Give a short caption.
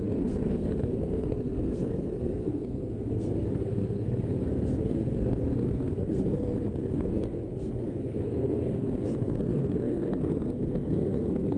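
Honda Africa Twin 750's V-twin engine running steadily while riding, heard from a camera on the bike under heavy low wind rumble on the microphone.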